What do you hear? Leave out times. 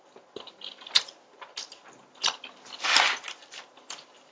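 Close-miked chewing and mouth sounds of someone eating spicy tteokbokki (chewy rice cakes and fish cakes): a steady stream of short smacks and clicks, with a few louder, longer sounds scattered through.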